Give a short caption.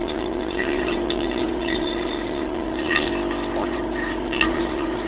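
A thin stream of tap water running into a stainless steel sink, over a steady hum.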